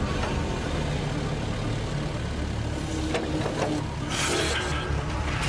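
Excavator's diesel engine running with a steady low rumble, with a brief rushing burst of noise about four and a half seconds in and another near the end.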